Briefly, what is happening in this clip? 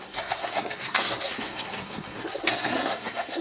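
A flock of Budapest highflyer pigeons cooing over one another in a low, wavering warble, with short rustling bursts of flapping wings now and then.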